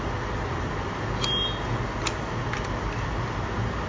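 Cardboard box being opened by hand: a few short clicks and scrapes of the card flap and tab, over a steady low background rumble.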